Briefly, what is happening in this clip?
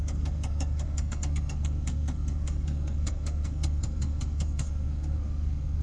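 A diesel engine idles steadily with a loud, constant low hum, heard inside a semi-truck cab.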